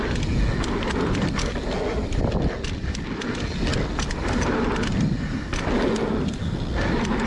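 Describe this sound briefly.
Mountain bike rolling fast down a dirt trail: tyres on packed dirt with a constant low rumble, and frequent knocks and rattles from the bike as it rides over bumps and roots.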